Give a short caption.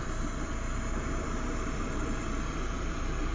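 Lampworking bench torch burning steadily, its flame giving a constant even rush as it heats a glass gather.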